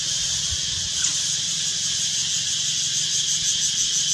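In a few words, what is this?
insects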